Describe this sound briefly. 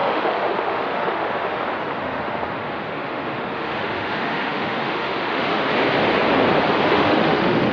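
Ocean waves breaking and washing up a rocky beach.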